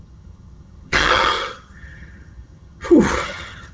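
A man breathing out and in hard as he ends a dry breath hold of about a minute: a long rushing breath about a second in, then a shorter, louder sighing breath with a falling pitch just after three seconds.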